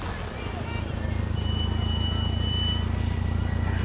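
Van engine running as it drives, heard from inside the cabin as a steady low rumble that grows a little louder about a second in. A thin high whine sounds briefly in the middle.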